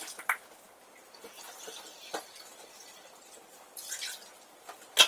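Water poured from a pitcher into a small measuring cup, trickling and dripping in short spells, with a few light clicks and knocks of the cup and pitcher, the loudest near the end.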